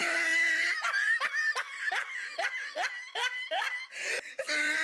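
Loud laughter: a long held note, then a run of short 'ha-ha' bursts about three a second, falling in pitch, and another held note near the end.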